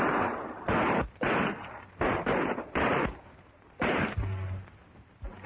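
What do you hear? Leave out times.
Gunfire: about fifteen shots at uneven intervals, some in quick runs of two or three, each with a long echoing tail.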